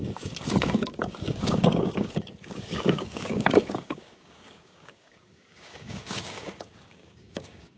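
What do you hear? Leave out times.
Bosch corded drill, clamped down as the drive of a homemade conveyor belt, running at speed with a steady high whine as it turns the belt's drive roller.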